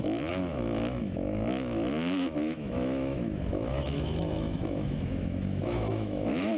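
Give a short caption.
2012 Kawasaki KX250F's single-cylinder four-stroke engine racing around a motocross track, its pitch climbing and falling over and over as the rider accelerates, shifts and rolls off.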